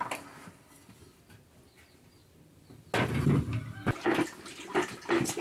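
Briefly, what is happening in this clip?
Handling knocks.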